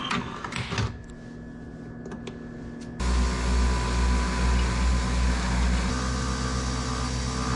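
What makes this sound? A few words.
coffee machine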